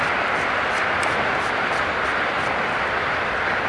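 Steady rush of road traffic on a nearby bridge, with a few faint light clicks over it.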